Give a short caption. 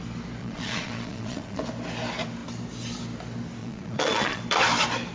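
A cardboard presentation box being handled and opened: soft rubbing and rustling.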